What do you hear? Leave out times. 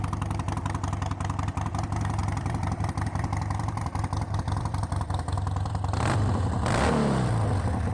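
2012 Harley-Davidson Sportster 1200 Custom's air-cooled 1200 cc V-twin idling steadily through upgraded mufflers.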